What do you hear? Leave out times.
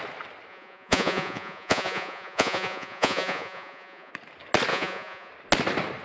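Aerial fireworks fired in quick succession.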